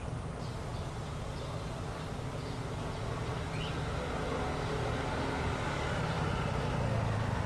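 Steady low background rumble that slowly grows louder toward the end, with two faint short high chirps, one at the start and one about four seconds in.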